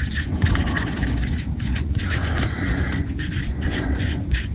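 A Sharpie marker colouring in aluminium metal tape: a faint, irregular run of short scratchy strokes of the felt tip over the foil.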